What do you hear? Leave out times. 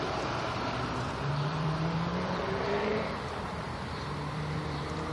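Car engine running and accelerating.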